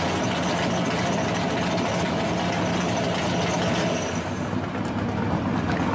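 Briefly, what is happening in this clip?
1969 Camaro drag car's engine idling steadily through its open exhaust.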